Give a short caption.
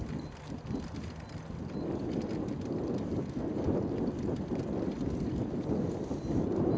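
Wind buffeting the microphone of a camera carried on a moving bicycle, an uneven low rumble mixed with tyre and road noise.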